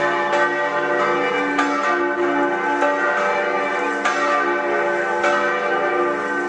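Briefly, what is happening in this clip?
Church bells ringing: several bells struck again and again, their tones ringing on and overlapping.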